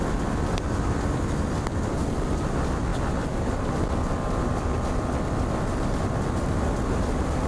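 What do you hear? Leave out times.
Motorcycle engine running at speed during a race, its pitch held fairly steady, with heavy wind rushing over the microphone.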